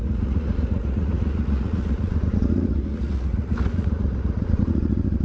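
Motorcycle engine running with a steady low note that shifts slightly in pitch, heard close up from the bike.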